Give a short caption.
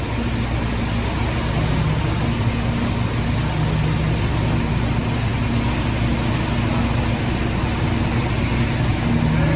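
Ready-mix concrete mixer truck running steadily, its drum turning as it discharges concrete down the chute.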